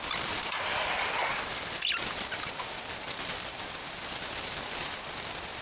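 Meat sizzling and popping on a stainless-steel barbecue hotplate, with many small crackles, and a plastic bag rustling about half a second in.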